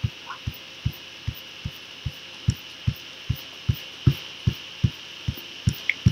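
A steady run of soft, low thumps, about two and a half a second, evenly spaced, over a faint steady high-pitched hum.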